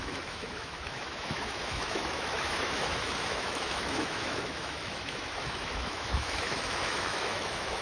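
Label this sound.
wind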